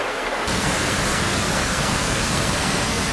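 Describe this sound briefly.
Steady rushing of a mountain river: water pouring over a small waterfall and running over rocks. The sound changes abruptly several times, now fuller with a low rumble, now thinner and hissier.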